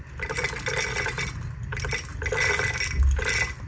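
Whole coffee beans poured into the hopper of a Turin DF64P grinder, rattling and clicking as they fall into the chamber, in two bursts with the second longer.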